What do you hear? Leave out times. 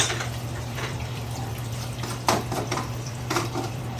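Running reef aquarium: steady trickling and dripping of circulating water over a constant low pump hum.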